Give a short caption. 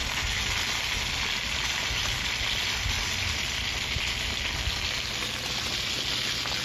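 Breaded chicken drumsticks frying in hot oil in a skillet, a steady even sizzle.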